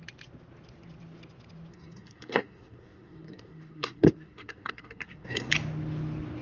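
Small clicks and light scrapes of a tiny screwdriver backing a screw out of a small plastic alarm unit, then the battery cover being pried off. The two loudest clicks fall about two and three and a half seconds in, with a run of lighter clicks near the end over a faint low hum.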